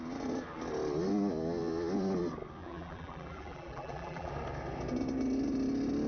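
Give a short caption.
Dirt bike engine heard from on board while riding a motocross track, its pitch climbing and falling over and over as the throttle is opened and closed.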